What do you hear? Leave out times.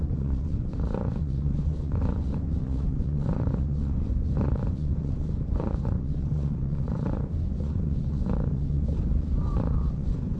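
Cat purring while being stroked.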